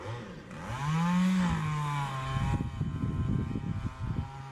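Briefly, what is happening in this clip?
A small motor engine revs up briefly.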